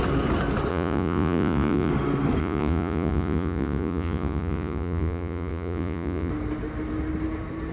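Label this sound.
subway train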